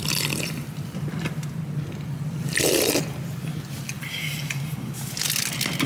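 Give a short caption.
Clear plastic food bag crinkling and rustling as it is handled.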